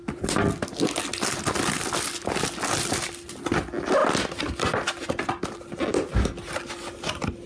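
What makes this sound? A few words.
wrapper tearing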